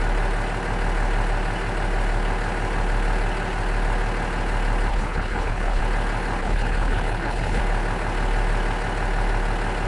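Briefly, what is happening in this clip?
Cummins DMF14HZ diesel engine of a JR KiHa 47 railcar idling steadily, with a slow, even rise and fall in loudness.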